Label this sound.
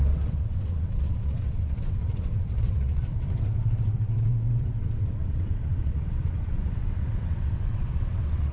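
car engine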